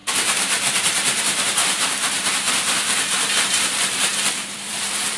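Dry, crunchy nimko snack mix being tipped from a plastic bag into a steel tray: a continuous dry rattling and crinkling that starts abruptly just after the start.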